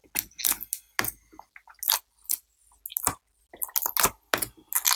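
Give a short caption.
Slime and soft clay being pressed and handled by hand.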